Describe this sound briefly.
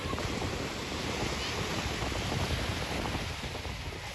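Ocean surf washing and breaking in the shallows, with wind buffeting the microphone.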